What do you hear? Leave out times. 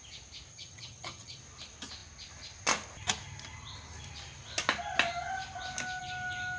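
Scattered clicks and taps of a circuit board and tools being handled.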